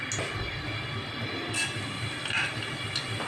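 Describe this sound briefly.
Cumin seeds sizzling faintly in hot cooking oil in a pot, with a few scattered small ticks and pops.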